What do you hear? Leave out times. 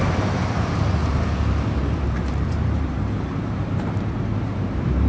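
Ford Mustang 5.0-litre V8 engines at a drag strip: cars accelerating down the track and passing.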